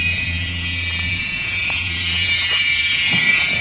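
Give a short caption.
Key-in-ignition warning buzzer of a 1978 Chevrolet Nova buzzing steadily with the keys in the ignition and the driver's door open.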